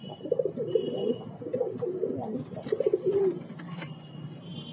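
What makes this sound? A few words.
pigeon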